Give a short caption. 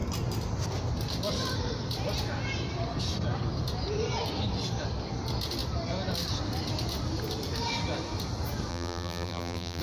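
Outdoor ambience with indistinct voices of adults and children in a courtyard, steady throughout with no single loud event.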